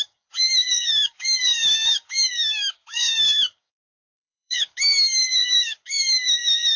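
A run of loud, high-pitched animal squeals, about eight in all, each lasting roughly half a second to a second and bending slightly downward in pitch, with a pause of about a second about three seconds in.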